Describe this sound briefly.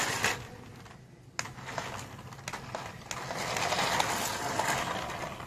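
Rechargeable remote-control toy car driving across a floor mat, its small electric motor and gears whirring with a few light clicks.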